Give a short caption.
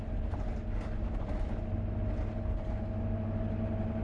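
Scania N270UD double-decker bus's diesel engine and ZF Ecomat automatic gearbox heard from inside the passenger saloon as the bus drives steadily along the road: a constant low drone with a whine that drifts slightly in pitch, and occasional light rattles.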